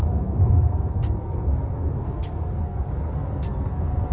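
Cabin noise of a 2021 Tata Safari cruising at around 100 km/h: a steady low rumble from its 2.0-litre Kryotec diesel, tyres and road. A light tick repeats about every second and a bit.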